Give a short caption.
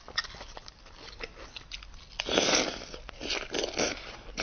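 Close-miked eating of juicy watermelon flesh scooped with a metal spoon. Small clicks and scrapes of the spoon in the melon come first.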